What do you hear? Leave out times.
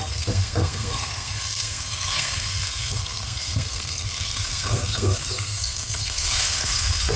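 Food sizzling in a hot frying pan, with occasional knocks of stirring.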